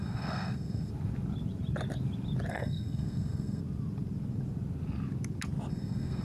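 Handling noise from a baitcasting rod and reel and a snakehead landed on grass: a soft rustle, then a few short clicks, the sharpest about five and a half seconds in. A low steady hum runs underneath.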